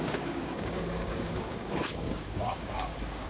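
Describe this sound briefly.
Steyr-Puch Pinzgauer 710's 2.5-litre air-cooled petrol engine pulling the vehicle slowly along a rough forest dirt track. It is heard first from outside as the vehicle approaches.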